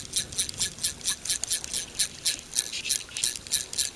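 Fly reel's click-and-pawl ratchet ticking steadily, about six clicks a second, as slack fly line is wound onto the reel with a fish on.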